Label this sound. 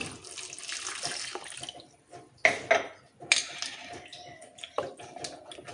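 water splashing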